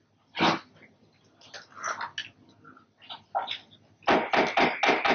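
Scattered knocks, taps and rustles of handling at a desk microphone, with a quick run of knocks about four seconds in.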